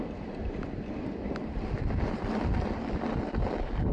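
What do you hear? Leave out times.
Wind buffeting the microphone of a mountain biker riding through snow.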